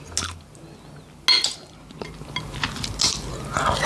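A person chewing food, with scattered sharp mouth clicks, then biting into boiled corn on the cob near the end.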